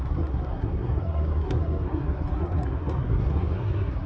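Loose saw chain clinking faintly a couple of times as it is fed around a chainsaw bar, over a steady low rumble.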